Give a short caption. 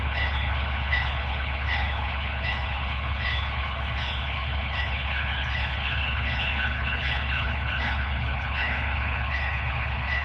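Model diesel locomotive sound from DCC sound decoders, with the Broadway Limited Rolling Thunder system adding a deep, steady engine rumble.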